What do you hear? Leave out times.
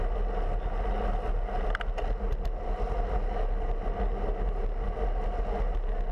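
Steady rushing wind noise on the microphone of a road bike's handlebar-mounted camera, mixed with rolling road noise as the bike rides along asphalt at speed.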